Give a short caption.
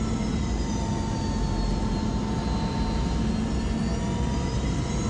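Boeing 717's rear-mounted Rolls-Royce BR715 turbofan heard from inside the cabin beside the engine: a steady deep roar with a whine on top that slowly rises and falls as the jet descends on its landing approach.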